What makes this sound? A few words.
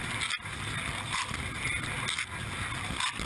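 dishwasher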